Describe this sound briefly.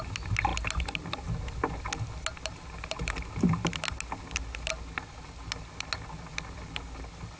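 Someone moving about in an aluminium jon boat while playing a fish. Low knocks and rumbles come from the hull, and scattered sharp ticks come at irregular intervals.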